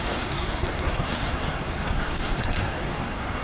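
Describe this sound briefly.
Small campfire of dry twigs catching and burning, faint, with scattered sharp crackles and pops.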